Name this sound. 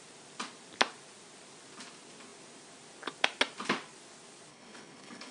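kiss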